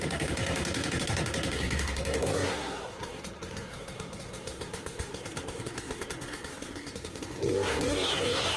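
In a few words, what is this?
brushcutter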